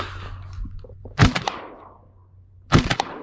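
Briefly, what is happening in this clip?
Three shots from a Stoeger M3000 semi-automatic 12-gauge shotgun fired at a passing duck.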